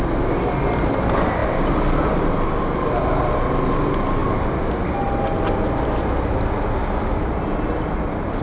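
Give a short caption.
Steady, loud low rumble of car traffic in a covered parking garage, with a car driving through the lane.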